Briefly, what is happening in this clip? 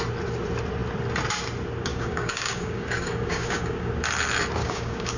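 Irregular light clicks and clinks of small hard parts being handled on a workbench, with a steady low hum underneath.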